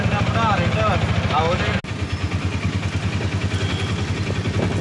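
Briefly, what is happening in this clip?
Auto-rickshaw engine running steadily as it drives, heard from inside the passenger seat, with voices talking over it.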